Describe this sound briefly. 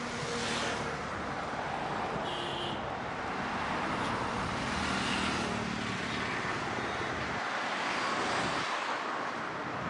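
Highway traffic noise: a steady rush of moving vehicles, swelling each time one passes close, with engines running nearby.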